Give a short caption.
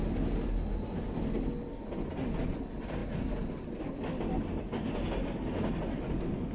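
Inside a BKM 802E low-floor tram running along the track: a steady rumble of wheels on rails with repeated clicks and clacks over the rail joints. Under it is a faint whine that sinks in pitch and later rises again.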